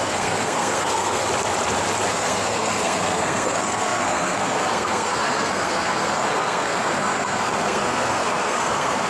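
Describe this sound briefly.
Shallow rocky river running steadily over flat stone ledges and small cascades, a constant rush of water.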